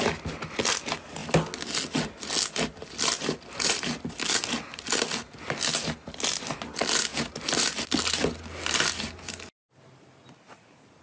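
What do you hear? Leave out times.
Hands pressing into and kneading a tub of green slime covered with paper labels.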